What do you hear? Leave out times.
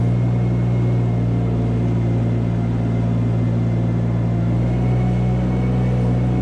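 Compact loader's engine running steadily under load while its rubber scraper blade pushes manure along a barn alley, with a thin steady whine above the engine note. The engine note shifts a few times.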